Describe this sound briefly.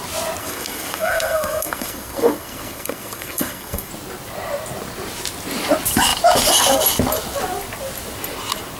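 Giant schnauzer puppies whimpering and squeaking in many short high calls.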